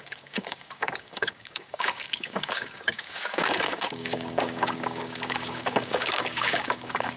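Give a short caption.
Water slapping and sloshing against a kayak's hull, with irregular knocks and clicks.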